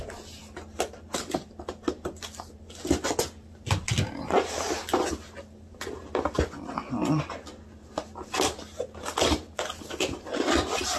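A cardboard laptop box being handled and opened by hand: a string of irregular knocks, taps and scrapes with rustling in between.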